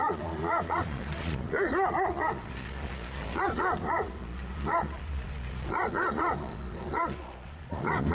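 A German Shepherd barking aggressively at another dog while lunging on its leash, in bursts of two to five sharp barks about every second. This is the dog-directed aggression it is being trained out of.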